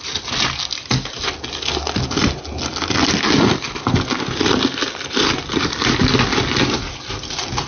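Plastic shrink wrap being torn and peeled off a cardboard collector's box, crinkling and crackling irregularly, with one sharp crackle about two and a half seconds in.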